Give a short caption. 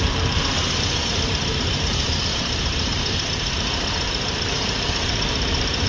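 A vehicle's engine running steadily on the move, with road and wind noise.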